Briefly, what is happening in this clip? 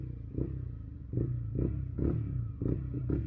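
Yamaha MT-125's single-cylinder 125 cc engine running, with about nine short, sharp sounds at irregular intervals over it.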